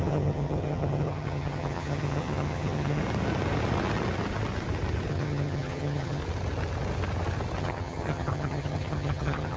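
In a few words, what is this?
outboard motor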